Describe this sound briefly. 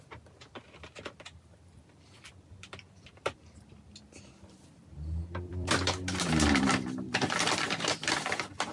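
Sparse light taps and clicks as cork bark pieces are handled.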